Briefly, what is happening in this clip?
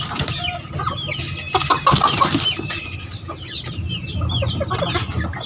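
A flock of young kampung chickens (Indonesian native chickens) clucking, with many short high calls scattered throughout.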